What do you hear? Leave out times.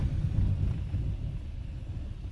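Steady low rumble of a car and wind-buffeted phone microphone, with a few brief knocks.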